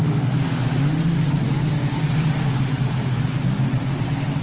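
Jet ski engines running with a steady drone, over the rushing noise of water.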